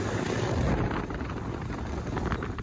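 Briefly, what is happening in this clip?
Exhaust of a 302 V8 crate engine with long-tube headers and dual exhaust, running as the truck drives.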